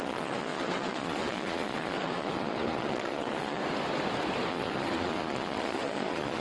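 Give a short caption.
Rushing river water running through rapids, a steady loud hiss, with wind buffeting the microphone.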